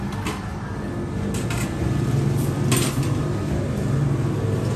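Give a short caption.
A steady low mechanical hum, with short sharp clicks and clinks scattered through it, at a charcoal grill stall.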